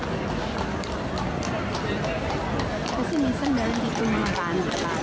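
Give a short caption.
Crowd of people talking, with the hooves of a carriage horse clip-clopping on cobblestones.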